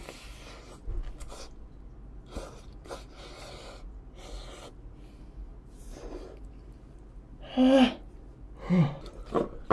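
A man with a mouthful of hot kimchi fried rice, huffing short sharp breaths through his mouth to cool it. A couple of short voiced groans come near the end.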